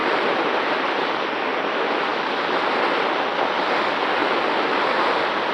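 Steady rush of air over the onboard camera of a Cularis model glider as it soars in a thermal. No motor tone is heard, so the glider is flying with its motor off.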